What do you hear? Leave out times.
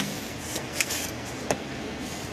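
Lengths of hollow green bamboo knocking against each other and bumping down onto sand as they are laid side by side: about a dozen separate knocks and clacks, irregularly spaced, over a steady hiss.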